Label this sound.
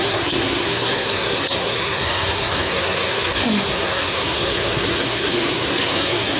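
room noise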